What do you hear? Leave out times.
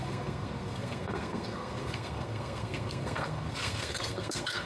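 Metal cookware clinking and knocking: an aluminium pot lid and a long metal tool handled at a wood-fired stove.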